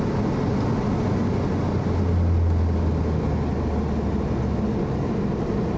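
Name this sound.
vehicle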